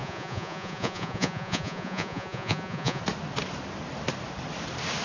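A blade chopping at a sapling near its base: about nine sharp strikes, spaced unevenly over some three seconds. A rustle of leaves follows near the end.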